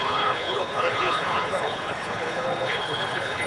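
A man speaking continuously in a loud voice over a steady background of street traffic noise.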